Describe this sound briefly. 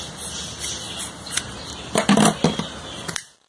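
Scissors snipping through layered ribbon with faint ticks.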